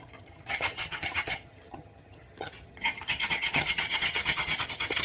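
Whole nutmeg being grated on a small metal hand grater: quick repeated scraping strokes, a short bout about a second in, then a longer, louder run from about three seconds in.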